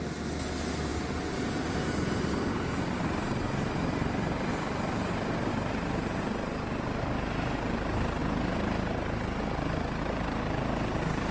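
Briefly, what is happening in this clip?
Airbus H135 twin-turbine helicopter running on the ground with its main rotor turning: a steady turbine whine over rotor noise.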